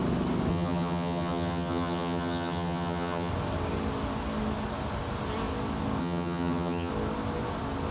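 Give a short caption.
Honey bee swarm humming: a steady buzz of many bees.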